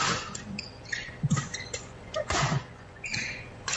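Badminton rally: sharp racket strikes on the shuttlecock, one at the start, a louder one about two and a half seconds in and another near the end, with short shoe squeaks and footfalls on the court between them.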